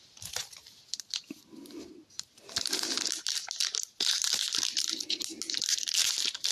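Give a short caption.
Foil wrapper of a hockey card pack being torn open and crinkled in the hands.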